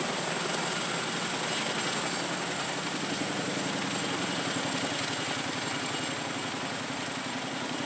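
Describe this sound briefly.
Canadian Forces CH-147 Chinook tandem-rotor helicopter lifting off and climbing away: fast rotor blade chop over a steady high turbine whine.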